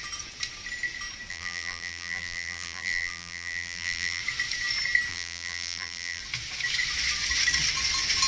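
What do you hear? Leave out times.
A herd of goats passing over rock, with bells clinking now and then, a few sharp clicks, and a steady high hiss behind them.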